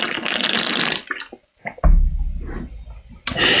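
A computer keyboard clicking and clattering for about a second. About two seconds in there is a brief low rumble, then a breath just before speech resumes.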